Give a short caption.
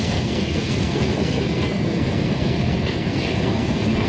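Freight train of tank cars rolling steadily past at close range, the steel wheels rumbling on the rails and clicking over the joints.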